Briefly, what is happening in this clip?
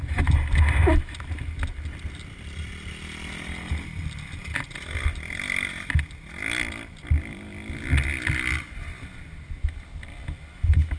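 Muffled low rumble and knocking picked up by a camera mounted on the front of a motocross bike.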